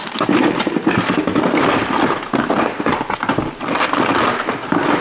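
Hands rummaging through a box of packaged fishing lures: plastic packaging crinkling and rustling, with many quick clicks and knocks at an uneven pace.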